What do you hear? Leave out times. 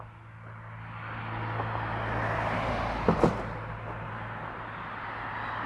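Road traffic: cars passing on a street in two swells of engine and tyre noise, with a few sharp footstep ticks close by.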